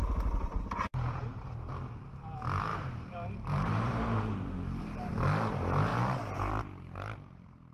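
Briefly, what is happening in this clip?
Dirt bike engine running steadily under way on a trail, heard loud and close from the riding bike.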